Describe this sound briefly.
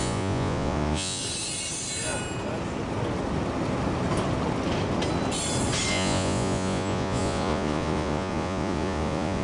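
Intermodal freight train rolling past close by: a steady rumble and clatter of steel wheels on rail.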